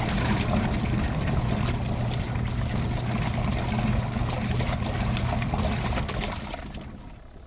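Best Choice Products twin tub washing machine's wash tub agitating a rinse load: a steady motor hum and churning water as the pulsator swirls the clothes. It dies away about seven seconds in as the pulsator pauses.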